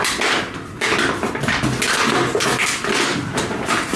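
Cardboard toy packaging being handled and pulled at: irregular crinkles, scrapes and clicks.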